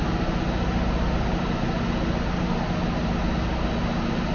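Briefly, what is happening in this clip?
Steady drone of running diesel machinery in a ship's engine room, including Yanmar diesel generator sets.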